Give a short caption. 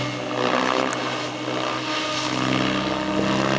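SAB Goblin 700 electric RC helicopter flying 3D aerobatics: the whine of its Align 750MX brushless motor and the main and tail rotor blade noise.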